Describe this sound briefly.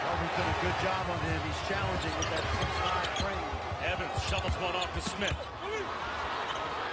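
Basketball dribbled on a hardwood court, the bounces heard over steady arena crowd noise.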